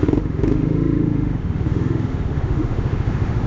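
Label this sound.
scooter engine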